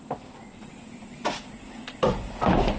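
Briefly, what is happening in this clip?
Straw broom sweeping rough-sawn wooden planks.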